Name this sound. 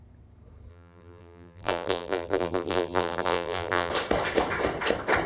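applause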